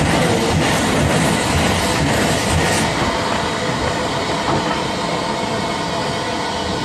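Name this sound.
steam locomotive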